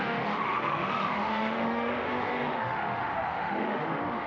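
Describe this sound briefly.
Car tyres squealing in a long continuous skid, with engine revs rising and falling repeatedly underneath.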